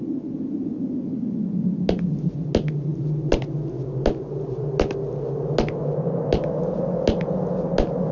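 Slow, evenly paced footsteps, about nine sharp clicks roughly three-quarters of a second apart, over a low steady hum.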